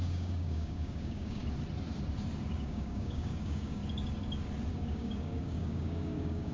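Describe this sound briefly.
BredaMenarinibus M240LS city bus heard from inside the passenger cabin while driving: the engine running under load, its note rising and falling with speed, with whines gliding up as it accelerates.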